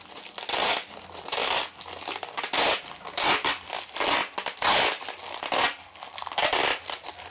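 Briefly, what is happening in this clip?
Plastic shipping wrap being pulled and torn off a parcel by hand: crinkling and ripping in quick, irregular bursts.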